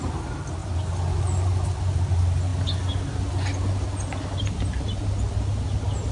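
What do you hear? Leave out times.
Outdoor ambience with scattered short, high bird chirps over a steady low rumble.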